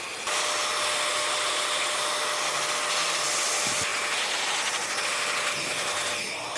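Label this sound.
hair dryer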